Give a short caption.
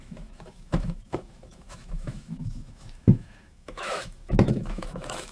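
Cardboard blaster boxes of trading cards being torn open and their foil-wrapped packs pulled out: irregular tearing of cardboard and crinkling of foil wrappers, with a few sharp knocks.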